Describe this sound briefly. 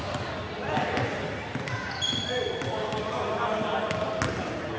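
Basketballs bouncing on a hardwood gym floor, short knocks scattered through, under steady talk from people in a large gymnasium.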